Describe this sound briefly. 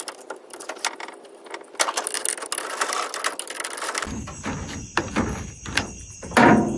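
Kayak carrier parts and hardware being handled and fitted together: a scattered run of small metal clicks and knocks.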